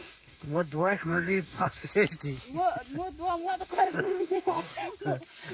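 A person talking, with a hiss of wheat grain around one and a half seconds in as it is thrown up with a shovel to winnow it and falls back onto the heap.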